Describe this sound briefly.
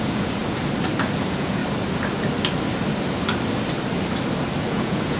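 Steady background hiss and hum with faint, irregular small clicks and taps from a person signing without speaking.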